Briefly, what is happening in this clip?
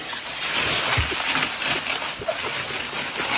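Crackling and tearing of layered present wrapping (tape, plastic shrink wrap and paper) as it is ripped open, with a couple of dull bumps from the box being handled.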